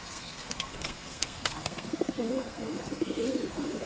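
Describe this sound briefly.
Domestic pigeons fighting at the loft entrance.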